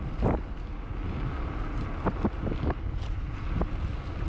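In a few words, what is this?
wind noise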